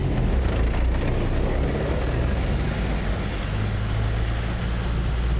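Truck engine running steadily, heard from inside the cab, with water rushing and splashing around the truck as it drives through deep water.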